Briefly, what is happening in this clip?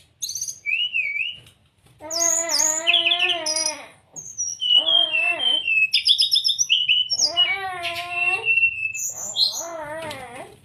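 Brown-chested jungle flycatcher singing: a rapid, varied run of high chirps, whistles and slurred notes.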